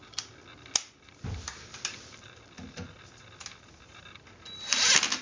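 Scattered clicks and knocks of a socket and tools against the rear brake drum and hub, then, near the end, a short loud burst from a Craftsman cordless impact wrench that stops abruptly.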